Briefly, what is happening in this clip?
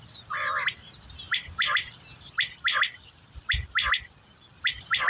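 Common quail calling: faint, short calls repeated in steady series, broken by bursts of sharper, higher notes in quick threes and fours.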